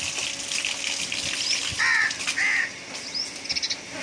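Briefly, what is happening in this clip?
A crow cawing.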